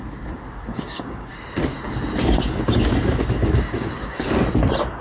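Axial SCX24 1/24-scale RC crawler climbing a wooden stick ramp: tyres and body knocking and scrabbling against the wood. There are a handful of sharp knocks, and the rattle is busiest in the second half.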